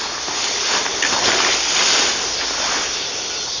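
Footsteps through tall dry grass, the stems rustling against legs with a soft hissing swish that swells in the middle and fades.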